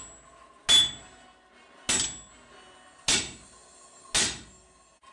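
Blacksmith's hammer striking a red-hot steel falchion blade on an anvil: five blows about a second apart, each ringing briefly.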